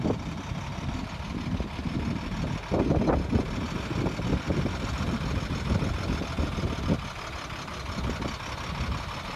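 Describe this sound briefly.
Diesel engine of an International 7500 WorkStar dump truck running as the truck drives slowly.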